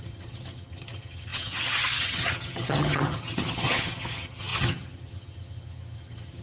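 Paper rustling and sliding in several short noisy bursts over about three seconds as a sheet is handled and changed, over a low steady hum.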